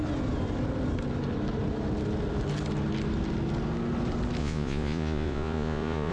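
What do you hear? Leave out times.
Polaris snowmobile engine running under throttle, its pitch rising and falling again and again as the rider speeds up and eases off, over a steady rushing noise.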